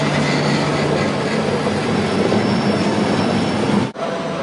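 RegioJet passenger coaches rolling past on the track as an electric locomotive hauls the train away: a steady, loud rumble of wheels on rail. About four seconds in the sound cuts off abruptly to a quieter, steady station background.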